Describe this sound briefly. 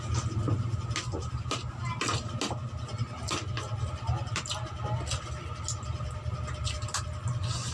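Close-miked eating.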